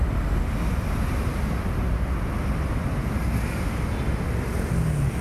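Loud, rough wind rumble on an outdoor microphone mixed with road traffic noise, with a low hum rising briefly near the end.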